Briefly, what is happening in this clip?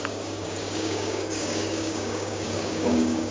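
1980s KONE hydraulic elevator: clicks from the car's floor button, a knock.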